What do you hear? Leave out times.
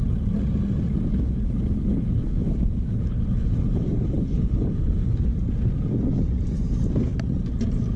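A boat motor running steadily while the boat is under way, with wind rumbling on the microphone.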